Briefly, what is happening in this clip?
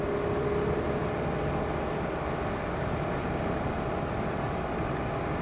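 Car driving at highway speed: steady tyre, wind and engine noise, with faint drifting tones.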